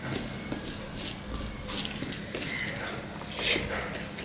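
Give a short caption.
Fingers mixing and squeezing polao rice with koi fish curry on a steel plate, making irregular wet squelching and sharp little clicks.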